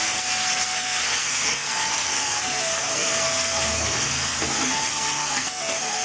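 Water poured into hot oil and ginger-garlic paste in a kadai, hissing and sizzling loudly and steadily while a spatula stirs it through.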